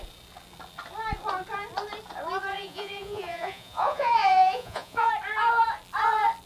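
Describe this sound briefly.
High-pitched voices of young children talking and babbling, their pitch gliding up and down, with a faint steady high whine underneath.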